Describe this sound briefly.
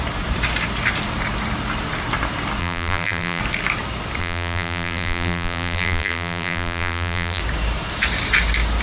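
Two cats crunching dry kibble: faint, irregular chewing crunches and clicks.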